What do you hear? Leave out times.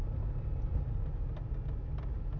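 A car rolling slowly along a dirt road, heard from inside the cabin.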